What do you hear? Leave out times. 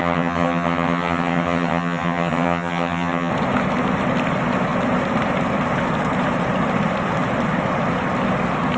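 Pond fountain splashing steadily, an even rush of falling water.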